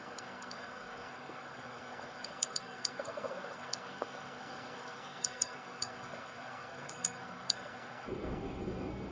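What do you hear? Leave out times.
Chopsticks clicking and tapping against a ceramic baking dish as food is pushed off it onto a plate: sharp clicks in short clusters with pauses between.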